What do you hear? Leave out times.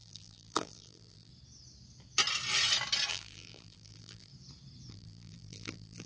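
Metal shovel blade clinking and scraping against concrete and stones.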